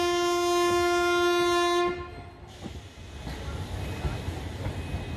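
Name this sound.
train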